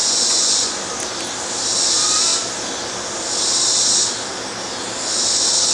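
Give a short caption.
An insect calling in a steady rhythm.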